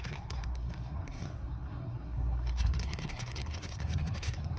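Small plastic seed packet crinkling and rustling as fingers pick through the seeds inside, in two spells of quick crackles, over a steady low rumble.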